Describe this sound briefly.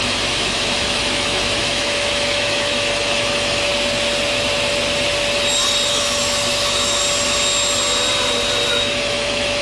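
Sliding-table table saw running with a steady whine.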